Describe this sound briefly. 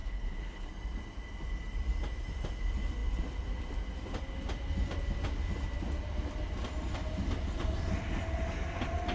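Southern Class 377 electric multiple unit pulling out.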